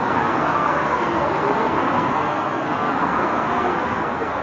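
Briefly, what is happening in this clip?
Steady road traffic noise from cars and motorcycles, with indistinct voices talking underneath.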